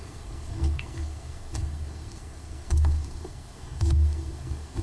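A hook pick and tension wrench working in the pin-tumbler core of a vintage Sargent padlock: faint, scattered light metal clicks and taps as the pick probes the pins, with a few soft bumps of handling.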